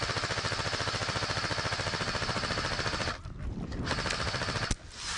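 Airsoft MG4 support-weapon replica firing one long, fast, even full-auto burst that stops about three seconds in. A single sharp crack comes near the end.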